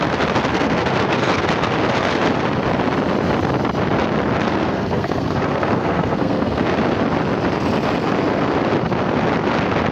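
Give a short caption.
Steady, loud wind buffeting the microphone of a camera carried on a moving motorcycle, a dense rushing noise that covers any engine or traffic sound.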